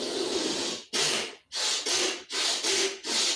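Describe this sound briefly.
A person doing Bhastrika (bellows breath) pranayama.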